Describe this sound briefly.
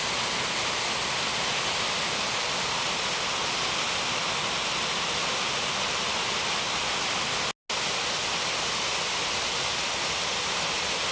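Waterfall pouring over a wide rock ledge into a rushing river: a steady, even roar of falling water.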